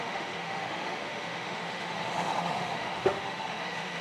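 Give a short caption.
Electric food processor motor running steadily with a high whine, chopping a chunky mix of feta cheese, garlic, jalapeño and fresh herbs.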